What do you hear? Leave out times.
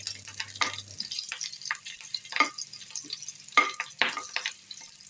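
Green chillies, curry leaves and mustard seeds frying in hot oil in an aluminium pan.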